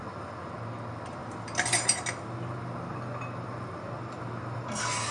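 Dishes and cutlery clinking as they are handled at a kitchen counter. There is a quick cluster of clinks about two seconds in and a shorter rattle near the end, over a steady low hum.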